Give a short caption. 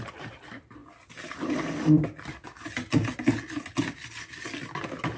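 A hand whisk beating muffin batter in a bowl: fast, rhythmic scraping strokes that pause briefly now and then.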